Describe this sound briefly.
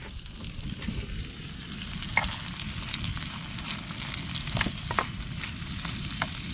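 Shrimp cooking down in a pan, sizzling as the liquid boils off, with a utensil scraping and clicking against the pan as it is stirred.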